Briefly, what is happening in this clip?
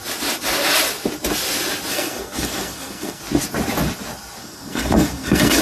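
Large plastic sheet and cloth rustling as they are lifted, shaken out and folded, in several separate swishes.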